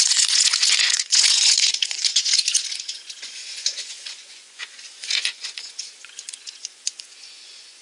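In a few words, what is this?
plastic wrapper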